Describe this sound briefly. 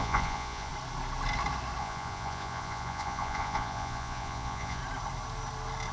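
Open roll-caged off-road vehicle driving slowly over rough dirt, heard from inside the cab.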